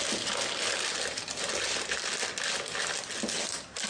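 Thin clear polythene bag crinkling as hands open and work it: a continuous crackly rustle with a brief lull near the end.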